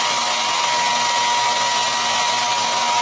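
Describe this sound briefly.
Handheld hair dryer blowing steadily, a constant whine from its motor over the rush of air, drying a dog's wet fur.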